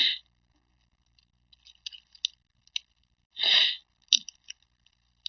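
Two short, loud breaths into a close headset microphone, about three and a half seconds apart, with faint clicks of trading cards being handled in between.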